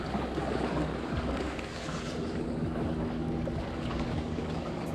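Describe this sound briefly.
Wind buffeting the microphone over waves washing against jetty rocks, a steady rushing noise.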